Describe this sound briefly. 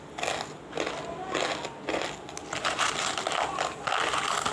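Banslochan (tabasheer) pieces being bitten and chewed close to the microphone, with sharp crunches and crackles.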